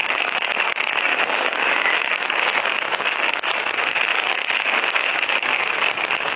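Steady noise of a vehicle driving along a dirt track at speed, with a constant rush and many small clicks and knocks through it.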